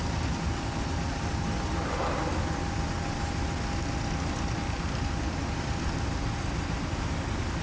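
Heavy engine running steadily, a low rumble with a faint constant whine over it. A brief rustle comes about two seconds in.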